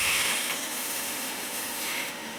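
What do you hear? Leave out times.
Vertical bandsaw running, with scattered ticks.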